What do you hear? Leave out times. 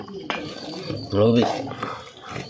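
A metal ladle knocking and scraping against an aluminium pot while stirring a simmering meat stew.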